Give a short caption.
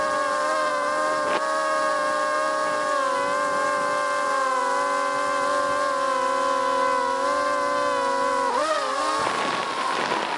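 Quadcopter drone's electric motors and propellers, heard at close range from the camera on the drone, giving a steady whine of several tones at once.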